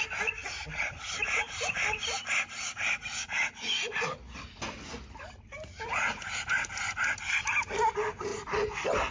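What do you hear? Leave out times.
Chained pit bull-type dog panting hard and whining in long, high drawn-out stretches, with a few barks.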